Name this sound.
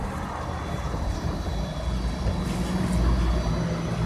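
bus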